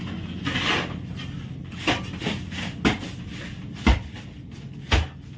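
Heavy knocks about once a second over a steady low hum, and a short scraping rush about half a second in. The knocks come from the ice-packed fish hold of a fishing boat where boards and ice are being handled; the hum is the boat's machinery.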